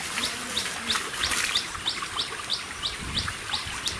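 A bird calling, a short rising chirp repeated evenly about three to four times a second.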